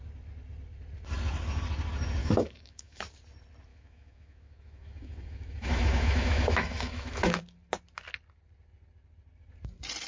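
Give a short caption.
Plastic toy tambourines with metal jingles rattling in short bursts as they are handled and set down on concrete. Later a car tyre rolls onto them over a low rumble, cracking the plastic and jangling the jingles. Earlier there are tyre rumble and sharp cracks as other objects are run over.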